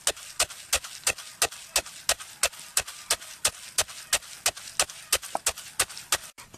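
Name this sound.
mortar and pestle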